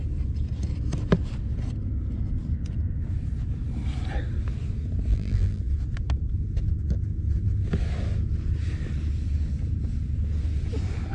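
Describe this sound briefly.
Scattered clicks and light knocks of hands and a screwdriver on plastic trim under a car's dashboard, over a steady low rumble.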